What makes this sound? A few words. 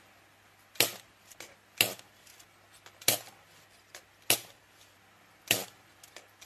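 desoldering pump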